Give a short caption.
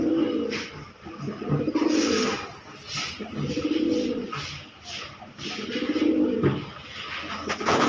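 Domestic pigeon cooing.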